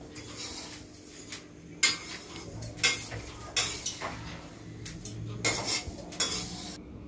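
Metal spoon scraping and stirring sesame seeds as they are dry-roasted in a steel kadhai, in irregular strokes about once a second.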